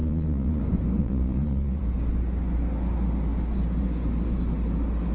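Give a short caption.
Steady road noise inside a moving car at road speed.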